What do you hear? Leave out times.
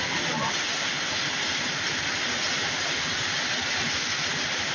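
Steady rain falling on wet ground, puddles and a flooded road.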